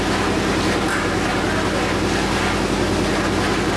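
Pressure discharge cooker plant running: a steady rushing noise over a low, even electrical hum.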